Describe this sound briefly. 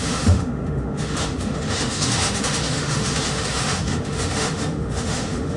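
A cat eating wet food from a bowl: faint, soft licking and chewing sounds.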